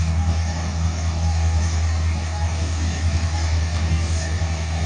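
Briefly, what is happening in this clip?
Diesel freight locomotives approaching and passing close by.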